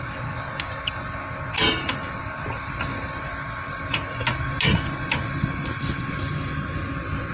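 Portable butane cassette stove being lit: sharp snaps of the piezo igniter knob, the two loudest about one and a half and four and a half seconds in, with lighter clicks and knocks around them; the burner catches and its gas flame runs steadily after the second snap.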